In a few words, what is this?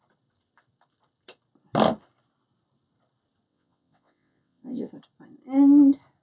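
deco mesh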